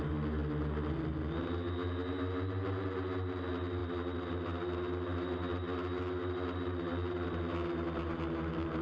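DJI Flamewheel 450 quadcopter's electric motors and propellers buzzing loudly, heard from the camera on its frame. About one and a half seconds in, the pitch steps up as the drone climbs, then eases slightly lower near the end.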